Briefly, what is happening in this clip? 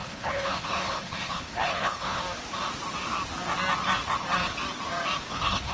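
A flock of domestic geese honking, many short calls overlapping without a break.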